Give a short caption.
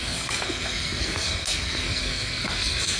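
Outdoor ambience of birds chirping, with scattered sharp clicks and snaps of leaves and twigs as men rake and handle cut branches.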